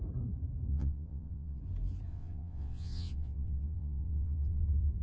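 Cabin sound of a 2023 VW ID.4 Pro RWD electric SUV pulling away at low speed: a steady low rumble from the tyres and road, with no engine note.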